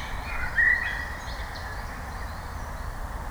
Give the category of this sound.
Soundscapes > Nature